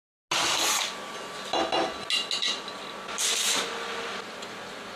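Steel parts clinking and knocking against each other, with a few short ringing metallic taps around the middle and a brief hiss about three and a half seconds in.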